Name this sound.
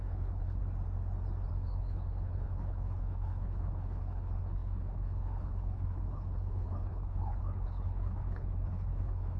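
ambient noise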